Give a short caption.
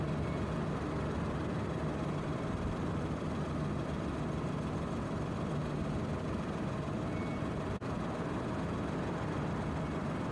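Steady mechanical drone with hiss and a faint low hum, unbroken except for three very brief dropouts.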